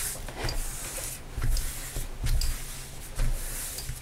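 Hands rubbing and pressing a diamond-painting canvas's plastic cover film down onto its glue layer, with faint rustling, light clicks and a couple of soft thumps in the middle. The pressing flattens creases in the glue so the drills won't lift.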